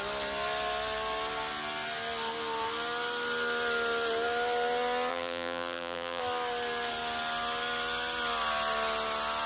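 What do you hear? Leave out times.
Angle grinder with a homemade carbide-tipped cutter slicing around an old steel-belted tyre.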